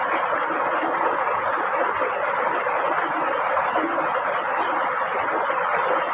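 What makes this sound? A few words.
stream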